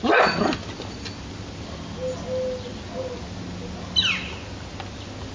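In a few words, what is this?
dog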